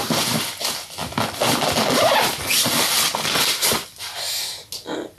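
Clothes and a suitcase being handled while packing: several bursts of rustling and scraping that die down about three and a half seconds in.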